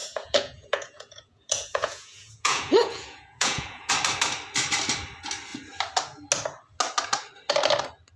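Irregular taps, clicks and scrapes of handling noise against the recording phone's microphone, several a second, with a brief rising squeak about two and a half seconds in.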